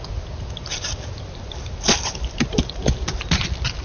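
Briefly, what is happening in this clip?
Hare moving over dry leaf litter: scattered light crackling footfalls.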